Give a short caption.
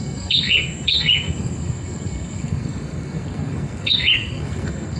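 Female black-winged flycatcher-shrike (jingjing batu) calling.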